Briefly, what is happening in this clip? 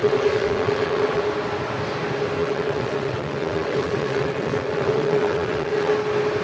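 Passenger jet engines running steadily, a continuous noise with a constant mid-pitched whine held throughout.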